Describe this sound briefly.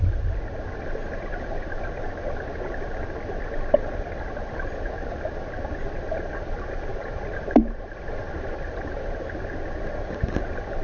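Stream water rushing, picked up by a GoPro submerged in its waterproof housing.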